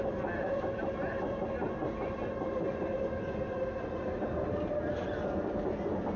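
Singapore MRT train running, heard from inside the passenger carriage: a steady rumble of wheels on track with a steady whine over it.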